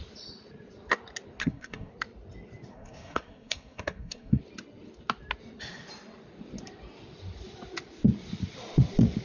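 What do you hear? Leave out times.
Scattered sharp clicks and taps of an iPhone 11 being handled and pressed together by hand during reassembly.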